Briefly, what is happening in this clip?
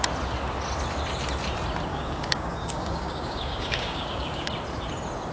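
Forest ambience: a steady hiss, with small songbirds chirping in short high bursts at intervals.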